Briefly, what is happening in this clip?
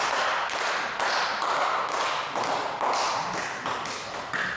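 Table tennis ball clicking off bats and the table at irregular intervals.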